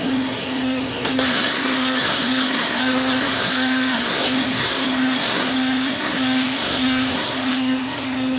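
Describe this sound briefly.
Arc welding: three stretches of crackling hiss from the welding arc.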